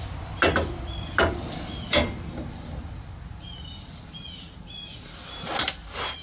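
Sharp knocks of a steel adjustable track bar bumping against the truck's axle and frame as it is worked into place under the front end: three in quick succession about half a second in, one more near the end. Small birds chirp repeatedly throughout.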